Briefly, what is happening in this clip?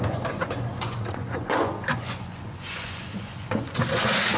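Dogs digging and scrabbling at a rat burrow in loose dirt and straw: a run of sudden crunching, scraping rustles.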